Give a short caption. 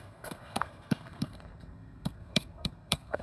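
A rock used as a hammer tapping a penny against a concrete slab to shape it into a makeshift washer.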